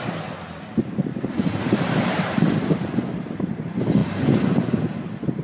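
Engine of a 1942 Seagrave fire truck running at idle, with uneven low pulsing, and wind gusting on the microphone in waves.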